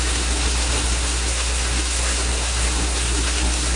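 A loud steady low hum with an even hiss over it, the constant background noise of the recording. A few faint keyboard clicks sound as text is typed.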